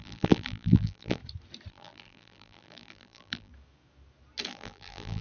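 Hard, dry chunks of edible clay (nakumat) clicking and knocking together as they are handled, with a few louder knocks about half a second in and a short rustle near the end.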